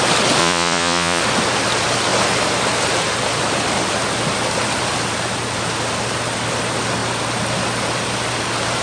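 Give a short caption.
Floodwater rushing over a concrete causeway and down a flooded creek: fast-flowing water making a steady, even rushing sound.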